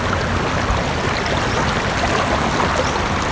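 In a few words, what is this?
stream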